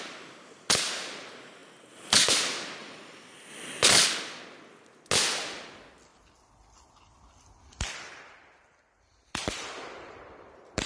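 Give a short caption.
Jorge 'Imagine' fireworks cake firing shot after shot.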